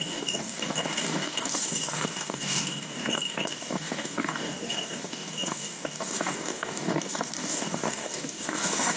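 Footsteps crunching through dry brush and grass: an irregular run of short, sharp crunches.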